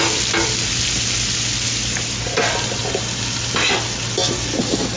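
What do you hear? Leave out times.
Sliced peppers and onions sizzling in butter on a Blackstone griddle's steel plate, with several sharp scrapes and clanks of a metal spatula and a stainless basting dome on the plate.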